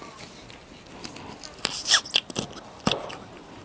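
Kitchen knife cutting through a trevally's head behind the gill cover on a wooden board: a run of short crunching cuts from about two seconds in, then a sharp click a second later.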